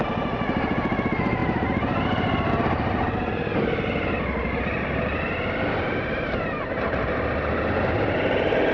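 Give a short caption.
Suzuki V-Strom 1000's V-twin engine running under a rider off-road, its revs rising and falling several times, over a steady rush of noise.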